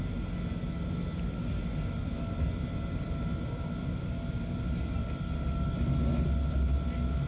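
Rack railcar of the Stuttgart Zacke running downhill on its rack track: a steady low rumble with a thin steady high whine over it. The rumble grows louder and rougher near the end.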